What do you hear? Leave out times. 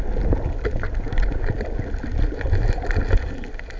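Water sloshing and gurgling close around the microphone.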